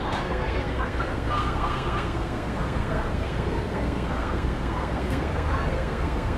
Oxford, Oxfordshire, UK - Sports Day Races, 2014 (from a distance)
Sports Day at St Barnabas' School, Oxford. Recorded from underneath trees in one of the playgrounds. Better ambience. Recorded via a Zoom H4n with a Windcat on. Sunny weather, some wind in trees can be heard. Also some of the sounds from nearby streets can be heard. The Zoom was placed on part of a climbing frame.
9 July 2014